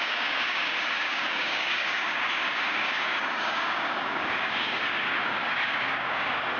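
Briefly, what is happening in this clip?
Airbus A320's jet engines at takeoff power during the takeoff roll: loud and steady as the aircraft passes close by.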